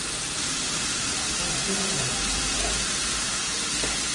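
Slices of pork belly sizzling steadily on a hot round tabletop grill pan, an even hiss.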